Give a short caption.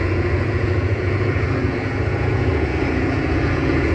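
Romanian CFR class 65 (LDE2100) diesel-electric locomotive's Sulzer diesel engine running with a steady low throb, growing gradually louder as the locomotive approaches.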